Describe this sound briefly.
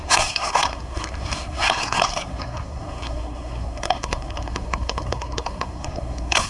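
Hard plastic toy and its clamshell packaging being handled: a few sharp plastic clicks and snaps.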